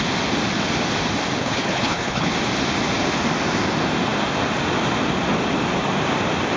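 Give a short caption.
Whitewater river in flood at high water: big standing waves and rapids rushing with a steady, unbroken noise.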